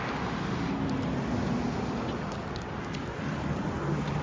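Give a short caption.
Street traffic: cars passing.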